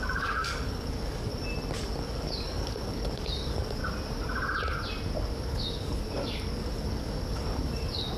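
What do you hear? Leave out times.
Forest insects droning on one steady high pitch.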